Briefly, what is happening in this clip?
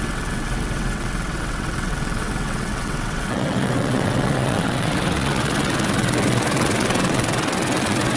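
Helicopter heard from inside the cabin in flight.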